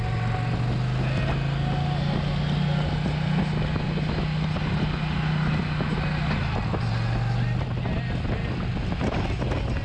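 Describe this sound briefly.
2020 Indian Challenger's V-twin engine running at road speed, heard from the rider's seat under heavy wind noise on the microphone.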